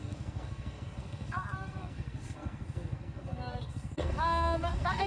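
Motorcycle engine idling with a steady low pulsing under faint voices. About four seconds in it gives way to wind on the microphone and laughing voices while riding.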